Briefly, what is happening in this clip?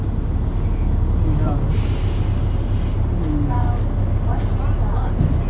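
Cabin noise of a 2004 Neoplan AN459 articulated transit bus.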